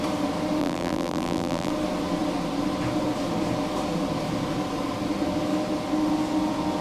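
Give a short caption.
Inside a standing tram: a steady electrical hum of several held tones from its onboard equipment and ventilation, with a low rumble swelling through the latter half and a few faint clicks.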